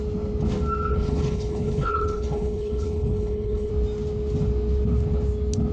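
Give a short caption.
Hannover Stadtbahn TW 6000-series light-rail car running through a curve, heard from inside the car: a low running rumble under one steady high-pitched tone.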